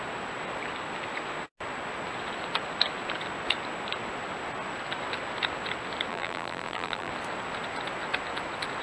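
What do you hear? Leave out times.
European badger foraging right by a trail camera.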